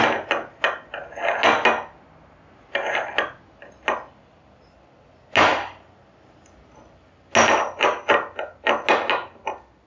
Sound effects > Objects / House appliances
A tea-cup and its plate touching eachother, a lot like the sounds you listen at a tea party
cup, mug, porcelain